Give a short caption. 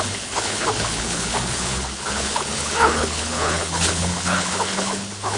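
Newborn Border Collie puppies squeaking while they nurse.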